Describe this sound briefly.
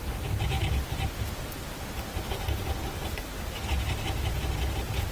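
Ballpoint pen scratching across paper in bursts of short quick strokes, with the soft knock of the hand and pen on the sheet. A single sharp tap comes late on.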